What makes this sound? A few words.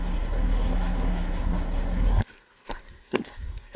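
car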